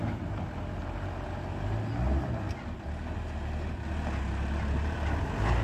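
Light box truck's diesel engine pulling hard up a steep gravel incline, a steady low rumble that grows louder as the truck comes close.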